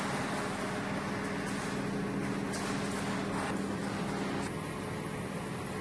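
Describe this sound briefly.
Large press brake bending a thick steel plate, its machinery running with a steady hum over loud workshop noise.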